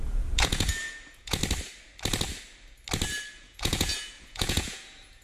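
Submachine gun firing short full-auto bursts of three to five rounds: eight bursts in quick succession, a little under a second apart.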